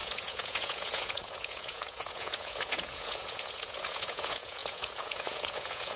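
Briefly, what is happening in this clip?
Fish pieces deep-frying in hot mustard oil in a steel wok: a loud, steady sizzle and crackle.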